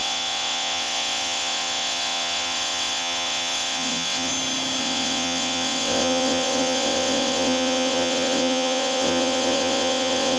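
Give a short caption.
DeWalt 611 compact router running at a low dial setting with a single-flute 1/8" bit, slotting 5.2 mm deep into HDPE on a LowRider 2 CNC, a steady whine throughout.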